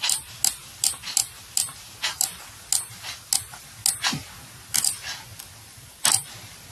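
Computer mouse button clicking repeatedly, a sharp click every third to half second with some in close pairs, as zeros are drawn one after another on an on-screen whiteboard.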